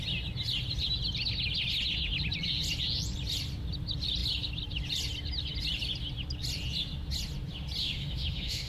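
Morning birdsong: several birds chirping at once, a steady run of quick, high, overlapping chirps.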